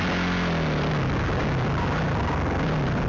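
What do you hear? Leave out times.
Dirt bike engine heard from the rider's helmet.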